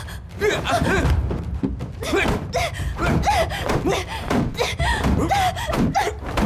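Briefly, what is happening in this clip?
A struggle: repeated knocks and thumps of bodies and objects against a wooden bed, mixed with short cries, gasps and grunts.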